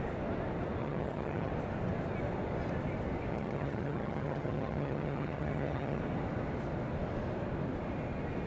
Park Ave, New York, NY, USA - Train announcements at Grand Central
Train announcements at Grand Central during rush hour.